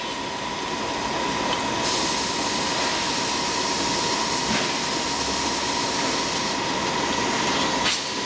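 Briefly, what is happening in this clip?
Steel bar pre-straightening, peeling and fine-straightening line running: a steady loud machine noise with a constant mid-pitched whine, broken by a few sharp metallic knocks.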